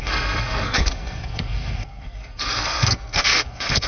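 Carpentry handling sounds as a pine framing board is fitted: one sharp wooden knock about a second in, then rustling and a few short clicks and knocks as a cordless drill is brought up to the board.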